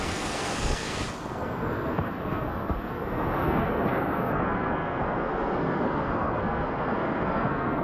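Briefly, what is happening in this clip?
Whitewater rushing and splashing around a kayak as it runs a rapid, heard close up from the boat, loud and steady throughout.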